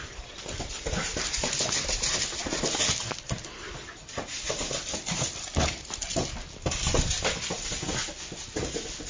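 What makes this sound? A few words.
dog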